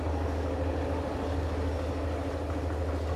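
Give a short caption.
Diesel locomotive engine running with a steady low drone as the train moves away, slowly fading.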